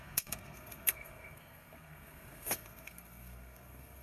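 Scissors snipping the excess tails off plastic cable ties: three sharp snips, a little under a second and then a second and a half apart, with a few fainter clicks between.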